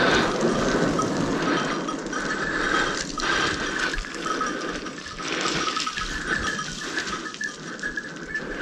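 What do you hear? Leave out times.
Small bells jingling faintly in the distance, coming and going, with scattered short rustling noises.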